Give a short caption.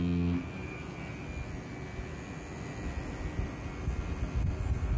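Wireless rotary tattoo pen running with a steady electric buzz and a thin high whine.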